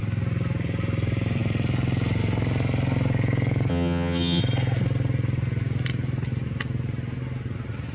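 An engine running steadily with a low, even hum, growing louder toward the middle and easing off near the end. A brief high squeak comes about four and a half seconds in.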